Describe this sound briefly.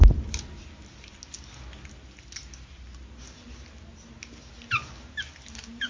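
Pug puppy, about a month old, giving many short, high, squeaky whimpers while feeding from a baby bottle.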